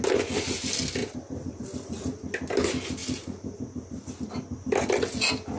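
Metal spoon stirring thick rice pudding in a steel pot, scraping and clinking against the pot's sides in irregular bouts.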